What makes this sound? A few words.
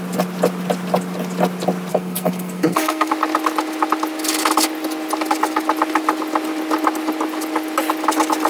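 dough shaping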